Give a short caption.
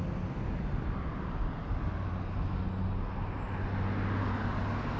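Loaded diesel logging trucks driving past close by, one after another: a steady engine drone with tyre and road noise.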